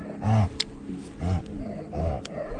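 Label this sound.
man's voice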